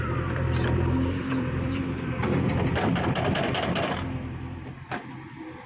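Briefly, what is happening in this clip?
A JCB 3DX backhoe loader's diesel engine runs steadily.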